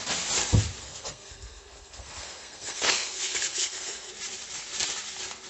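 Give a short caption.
Water splashing and sloshing in short bursts as a hand pushes a capped plastic bottle-neck capsule about in a shallow bowl of water.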